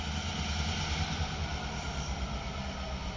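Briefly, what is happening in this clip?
Diesel freight locomotive's engine running as it approaches slowly along the track.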